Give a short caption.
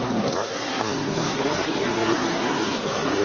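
Sidecar motocross outfits racing on a dirt track, their engines revving hard and easing off as they take corners and climb. The engine pitch keeps rising and falling, with more than one machine heard at once.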